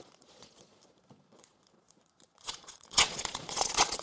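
Foil wrapper of a Topps Chrome trading-card pack being torn open and crinkling, starting a little past halfway through as a dense run of crackles and rips.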